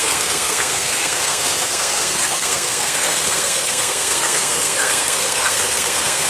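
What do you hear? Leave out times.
A small waterfall pouring down a rock face into a pool, a steady, even rush of splashing water.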